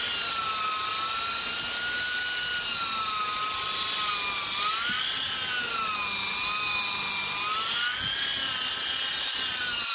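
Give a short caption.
Electric rotary polisher running a sandpaper disc over wet car glass to sand out scratches. Its motor whine rises and falls in pitch throughout.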